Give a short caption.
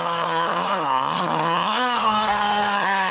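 Vintage K&B two-stroke nitro (glow) outboard running loudly on a cold engine, set very rich. Its speed holds fairly steady.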